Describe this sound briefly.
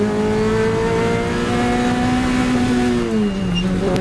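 Lotus Elise 111R's 1.8-litre Toyota four-cylinder engine at full race pace, heard from inside the cabin. It climbs steadily in pitch as it pulls through the gears.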